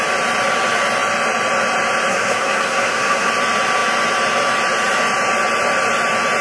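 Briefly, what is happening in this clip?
A handheld craft heat gun (embossing heat tool) running steadily, its fan blowing hot air with a thin steady whine over it, as it heats a shrink-plastic embellishment.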